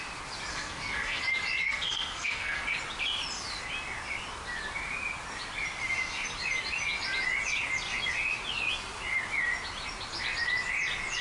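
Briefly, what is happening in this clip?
Garden birdsong: many birds chirping and twittering without pause over a steady background hiss.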